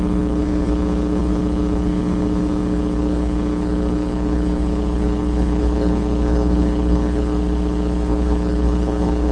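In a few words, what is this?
mains hum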